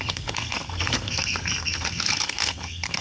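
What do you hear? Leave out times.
Plastic bag of Z-Man soft plastic lures crinkling and rustling as it is handled, in many short scattered crackles.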